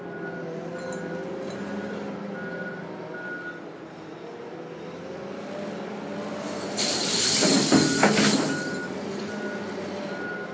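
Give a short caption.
Komatsu WA320 wheel loader's diesel engine running and revving.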